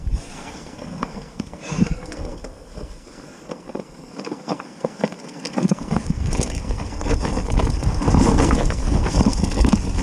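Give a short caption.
Mountain bike on a rough downhill trail.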